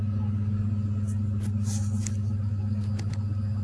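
Trix model of a Ce 6/8 II 'Crocodile' electric locomotive running slowly with its sound on: a steady low hum, with a few faint clicks.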